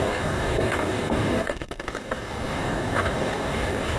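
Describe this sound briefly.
A few light knocks and clicks of a spoon and a mixing bowl being handled and set down on a cutting board.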